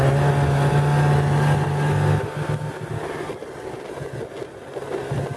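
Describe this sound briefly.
Snowmobile engine running as the machine rides across snow.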